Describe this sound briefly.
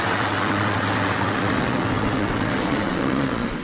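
Fendt 939 Vario tractor's six-cylinder diesel engine running under heavy load while pulling a deep plough.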